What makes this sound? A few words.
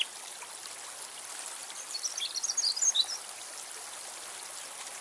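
stream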